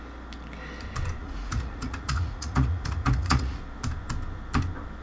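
Computer keyboard typing: a run of irregular keystrokes, entering a file name, starting about half a second in and stopping near the end.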